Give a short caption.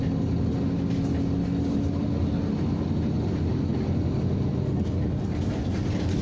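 Bus running at speed, heard from inside the passenger cabin.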